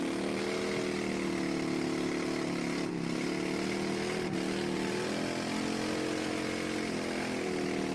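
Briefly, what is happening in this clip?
Engines held at high revs during burnouts, the pitch wavering up and down.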